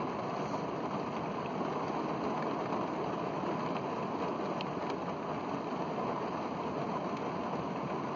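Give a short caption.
Heavy rain falling steadily throughout a thunderstorm.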